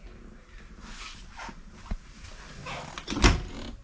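Wooden kitchen cabinet door under a sink being opened: a small sharp click about halfway through, then a louder knock near the end as the door comes open.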